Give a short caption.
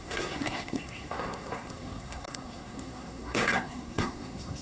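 Cooking sounds at an aluminium pot over a wood fire: scattered sharp clicks and knocks.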